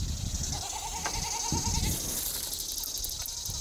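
Outdoor ambience: a steady high insect drone, with one faint, wavering animal call lasting about a second near the start.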